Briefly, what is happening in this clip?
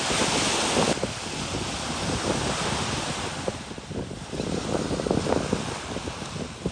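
Waves washing in, with wind buffeting the microphone.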